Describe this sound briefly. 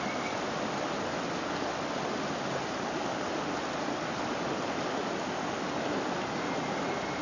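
Shallow mountain stream rushing over a low stone weir and shallow rapids: a steady, even rush of water.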